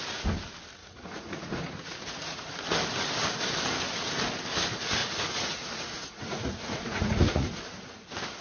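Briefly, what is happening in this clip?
Clear plastic packaging crinkling and rustling as it is handled and pulled open.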